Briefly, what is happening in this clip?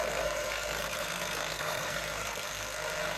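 A power tool running steadily at work on old motor-mount bolts.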